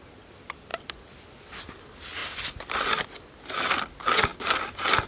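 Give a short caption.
Hands working thin bamboo sticks and wooden pegs on sandy ground: scattered small clicks and taps.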